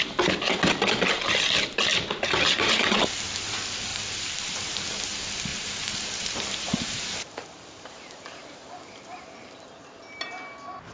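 A wire whisk beating pancake batter in a plastic bowl, with rapid clattering strokes. About three seconds in, pancakes start sizzling in a nonstick frying pan; the sizzle cuts off suddenly about seven seconds in.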